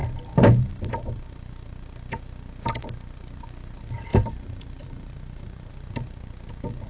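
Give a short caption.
Small waves lapping and knocking against a plastic kayak hull as it drifts, over a low steady rumble.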